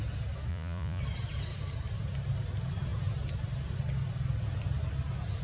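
A steady low rumble of background noise, with a short high chirping call of several quick falling notes about a second in.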